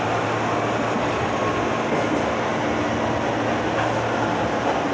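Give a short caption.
Meitetsu 6000 series resistance-controlled electric train running steadily, heard from inside the car: an even rumble of wheels on rail with a steady low hum.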